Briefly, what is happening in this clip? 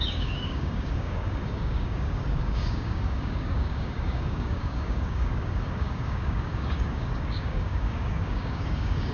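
Outdoor ambience.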